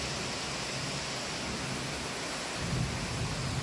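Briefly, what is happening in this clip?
Heavy tropical downpour falling steadily on foliage and a sheet-metal roof.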